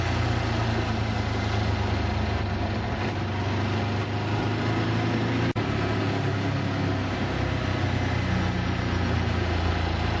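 Sport motorcycle engine running at steady road speed under steady wind and road noise, heard from a camcorder mounted on the bike's tank. The sound drops out for an instant about halfway, and near the end the engine pitch climbs as the bike accelerates.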